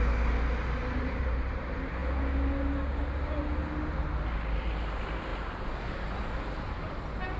Bells, In the corner, Traffic Sound, Binaural recording, Zoom H6+ Soundman OKM II
25 November 2013, 15:30